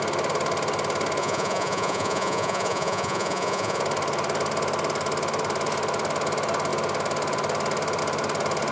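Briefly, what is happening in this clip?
Film projector mechanism running steadily.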